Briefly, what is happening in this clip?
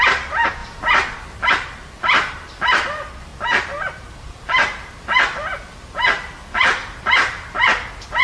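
Guan (jacu) calling.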